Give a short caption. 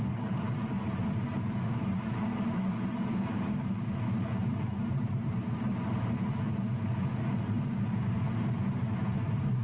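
A steady low hum and rumble that does not change.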